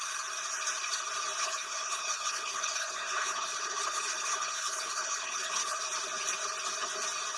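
Steady rain: an even hiss of falling rain with fine ticks of drops, without thunder.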